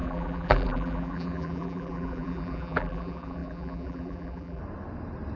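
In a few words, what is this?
bicycle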